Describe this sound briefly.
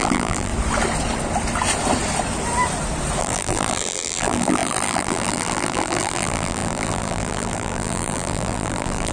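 Shallow river water splashing as a cast net is hauled in and gathered up by men wading.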